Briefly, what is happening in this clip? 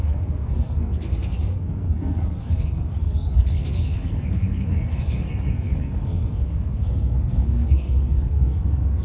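Birds chirping in short rapid trills, on and off, over a low steady rumble.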